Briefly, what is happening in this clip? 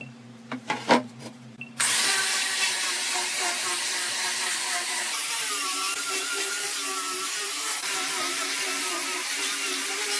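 Handheld angle grinder with a sanding disc sanding pine boards: a sharp knock.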